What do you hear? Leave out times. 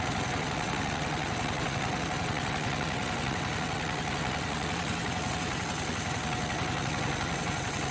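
Bandsaw mill running steadily, its blade sawing through a log of red bayur wood, with a steady low machine hum.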